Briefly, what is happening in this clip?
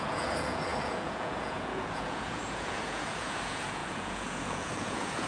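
Manchester Metrolink M5000 tram pulling away and running off into the distance over steady street-traffic noise.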